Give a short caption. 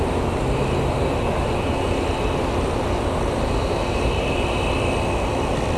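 Steady noise from a Shinano Railway 115-series electric train, even throughout with no clicks or breaks.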